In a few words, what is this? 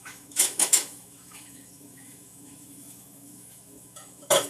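clatter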